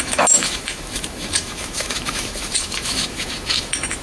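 Scattered light metallic clicks and clinks from a small machined metal gear and its arbor being handled and lifted off a chuck, a few of them with a brief high ring, most clearly near the end.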